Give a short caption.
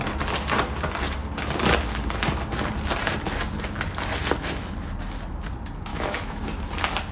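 Stiff sego gele headscarf fabric rustling and crinkling in irregular crackles as hands fold and adjust it on the head.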